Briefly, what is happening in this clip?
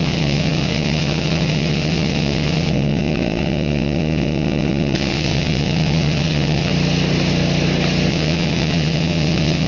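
Pressure washer engine running steadily while the wand sprays cleaner onto a truck wheel.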